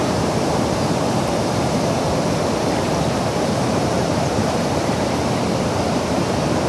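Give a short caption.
River water rushing steadily over rocky rapids.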